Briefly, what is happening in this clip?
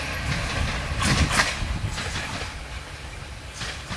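Double-deck passenger coaches rolling past on jointed track, their wheels clacking over the rail joints in quick pairs over a steady rumble.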